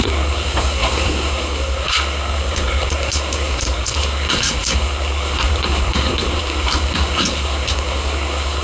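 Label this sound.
plastic part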